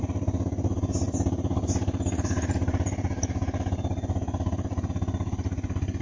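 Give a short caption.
Steady low drone of a boat engine running on the river, with a few faint high clicks over it.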